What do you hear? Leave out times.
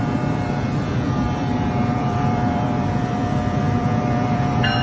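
ALP-46 electric locomotive and its train rolling past at close range: a steady rumble of wheels with a constant electric whine.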